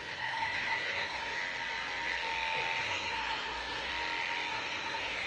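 Electric dog-grooming clippers running with a steady buzz.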